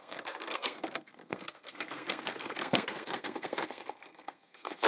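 Packaging of an OtterBox Defender phone case, a cardboard box and a clear plastic tray, being handled and pulled open by hand: a run of rapid clicks, taps and rustles, with one sharp click near the end.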